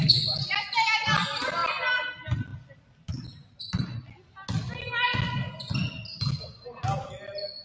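Basketball dribbled on a hardwood gym floor, about two bounces a second, ringing in a large hall, with high squeaks over it, likely from sneakers on the floor.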